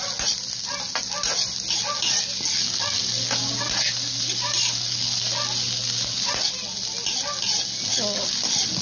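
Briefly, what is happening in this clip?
Sliced onions and garlic sizzling in a little oil in a wok, stirred constantly with a metal spatula that scrapes and clicks against the pan at irregular moments over the steady frying hiss.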